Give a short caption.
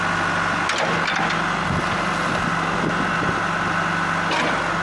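John Deere 310G backhoe loader's four-cylinder diesel engine running at a steady idle while the backhoe boom and bucket are worked, with scattered sharp metallic clanks from the moving arm and bucket linkage.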